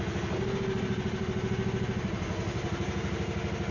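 Mini excavator's small engine running with an even, rapid pulse, working the hydraulics as the machine swings on its swing motor, the motor's new cushion valve set 6.5 turns out. A faint steady whine joins the engine note about half a second in.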